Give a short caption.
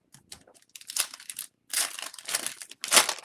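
Foil wrapper of a hockey card pack crinkling as it is torn open and the cards are pulled out.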